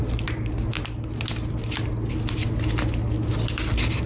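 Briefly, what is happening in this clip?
Clear plastic tea sachet of loose-leaf tea crinkling as it is turned in the fingers, giving irregular soft crackles and clicks over a steady low hum.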